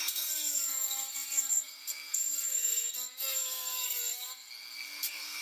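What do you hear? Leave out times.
Dremel rotary tool with a small grinding stone sharpening the teeth of a steel hole saw. The motor's whine sags in pitch as the stone bites down a tooth into the gullet.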